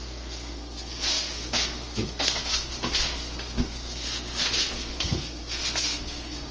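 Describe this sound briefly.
Arms and sleeves brushing and rubbing against each other in sticky-hands (chi sao) practice: irregular short swishes, over a steady low hum.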